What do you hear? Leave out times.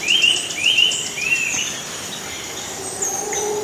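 Tropical rainforest dawn chorus: many birds chirping and calling over a steady high insect drone.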